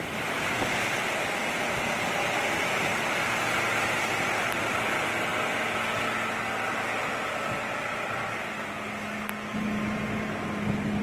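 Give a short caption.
Waves breaking and surging.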